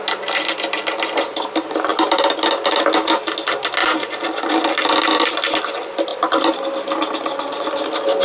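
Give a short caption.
CPU cooler being pressed and clipped down onto a motherboard by hand: irregular sharp clicks and knocks of its plastic fan housing and mounting clips, with a few louder snaps.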